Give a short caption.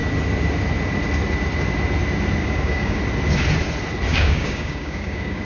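City bus engine and road rumble heard from inside the passenger cabin while the bus is moving.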